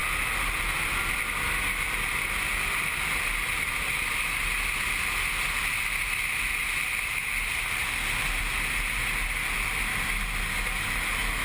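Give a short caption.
Open-cockpit 300 hp Pescarolo prototype race car at speed, heard from a helmet camera: a loud, steady rush of wind over the helmet mixed with the engine, whose note rises faintly now and then as the car accelerates.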